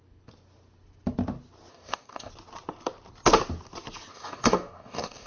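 Cardboard 2012 Panini Certified trading-card box being handled and opened by hand: rustling and scraping of cardboard with sharp knocks, the loudest about three and a half and nearly five seconds in.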